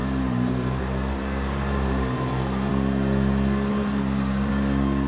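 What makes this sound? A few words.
vacuum cleaner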